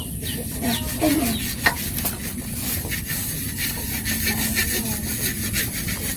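Short animal calls over a steady low background noise, the clearest a single falling call about a second in.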